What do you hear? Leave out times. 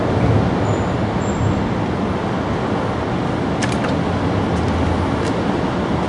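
Steady low outdoor background rumble.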